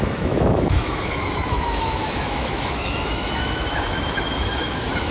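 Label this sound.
wind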